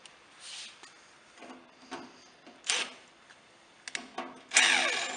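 Cordless driver running screws into a pellet grill's sheet-metal controller panel. It comes in several short bursts, then a longer, louder run near the end whose pitch drops.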